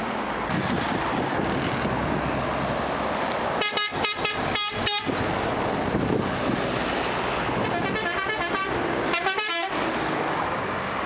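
Convoy of buses, minibuses and cars driving past on a highway, with steady traffic noise. A run of about six short horn toots sounds about three and a half seconds in, and another burst of honking around eight and a half to nine and a half seconds in.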